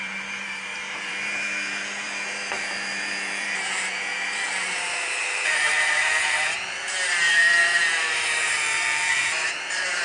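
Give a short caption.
Handheld rotary tool with a sanding drum switched on and sanding a tiny wooden part, a steady high whine whose pitch dips several times as the wood is pressed against the drum.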